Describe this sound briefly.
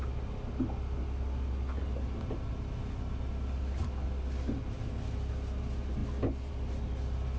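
A generator running with a steady low drone, with a few light clicks and knocks over it.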